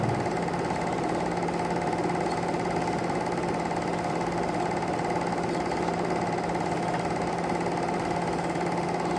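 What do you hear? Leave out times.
Super 8 film projector running: a steady mechanical whir and clatter at an even level.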